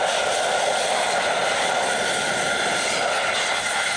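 A thin stream of water poured into a stainless-steel saucepan on a campfire, splashing steadily onto freshly roasted tea leaves. It stops just before the end.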